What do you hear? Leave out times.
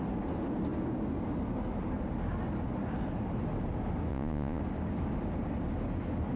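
CTA Blue Line rapid-transit car running at speed between stations, heard from inside the car: steady running noise of the wheels on the rails.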